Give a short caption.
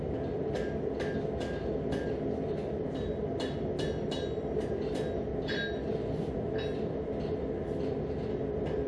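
Gas forge burner running with a steady rush, under a hand hammer striking a red-hot damascus barrel tube on the anvil, each blow giving a short metallic ring.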